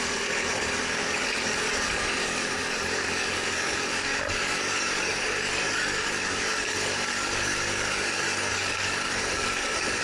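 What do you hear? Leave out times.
Go-kart engine running on track, heard from onboard, its pitch rising and falling with the throttle through the corners.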